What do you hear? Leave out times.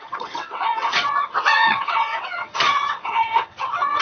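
A flock of chickens clucking continuously, many short calls overlapping.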